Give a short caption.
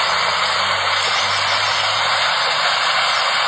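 Steady, loud rush of river water, an even hiss with no breaks.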